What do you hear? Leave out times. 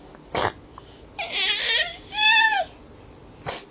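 Baby's high-pitched squeals: a few short sounds.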